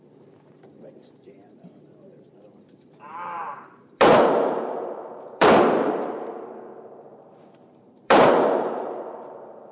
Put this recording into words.
Various handguns being shot in an indoor shooting range, mostly .40 and .45 caliber semi-automatic handguns. There were 3 or 4 shooting lanes in use at the time, so there is a lot of overlap of the various guns.